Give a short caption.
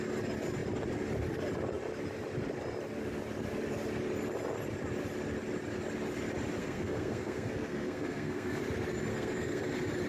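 City street traffic.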